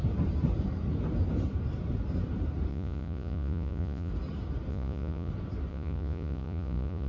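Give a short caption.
Menoreh economy-class passenger train running along the line, a steady low rumble with no distinct clicks.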